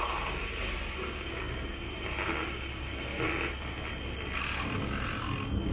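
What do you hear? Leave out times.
Handheld battery milk frother whirring steadily as it whips instant coffee into foam in a small glass.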